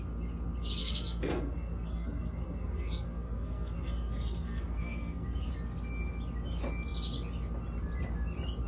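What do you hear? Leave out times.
Young canaries chirping, many short high call notes scattered throughout over a steady background hum.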